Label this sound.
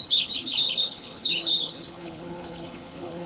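birds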